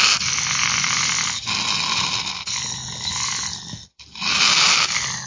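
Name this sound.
fox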